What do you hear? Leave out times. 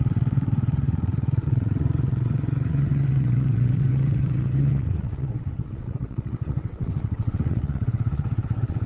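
TVS Ronin 225's single-cylinder engine running as the motorcycle rides along, with a steady low note.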